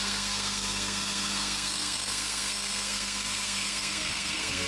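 Belt grinder running steadily with a low motor hum and a loud hiss as a steel chisel blank is held against the belt to grind its bevel.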